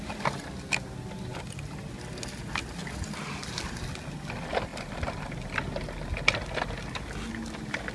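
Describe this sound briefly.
Scattered light clicks and taps from a hard plastic toy tractor being handled and steered by its roof knob, over a faint outdoor background.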